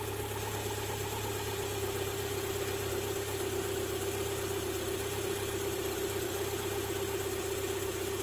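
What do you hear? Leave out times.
Land Rover Freelander 1.8-litre four-cylinder petrol engine held at raised revs.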